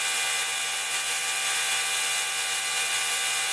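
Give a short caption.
Gravity-feed air spray gun hissing steadily while spraying clear coat onto a wheel, with a steady multi-tone mechanical whine underneath.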